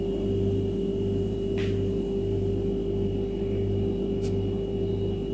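A steady hum made of several held tones, one mid-pitched tone the strongest, with two faint ticks.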